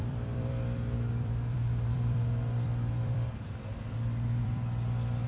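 Steady low mechanical hum of outdoor background machinery, dipping briefly about three and a half seconds in.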